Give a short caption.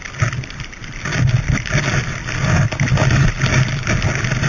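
Skiing through deep powder snow.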